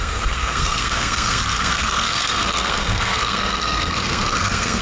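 Battery-powered toy train running along its track, its small motor and gears making a steady whir. A click at the start, and the whir swells briefly about halfway through.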